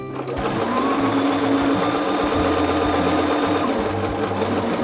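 Electric sewing machine stitching a seam through two layers of cotton fabric. It briefly stops right at the start, then runs steadily at a fast, even stitching rate.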